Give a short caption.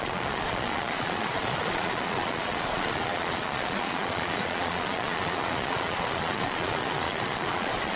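A stream running steadily, with water rushing in an even, unbroken wash.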